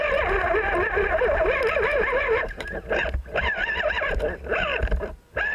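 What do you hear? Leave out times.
Electric motor and gear drivetrain of an RC rock crawler whining as it crawls, the pitch wavering up and down with the throttle over a low rumble. It cuts out briefly several times as the throttle is let off.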